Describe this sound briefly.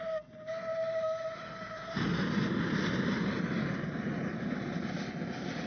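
Gas burners firing into a melting furnace.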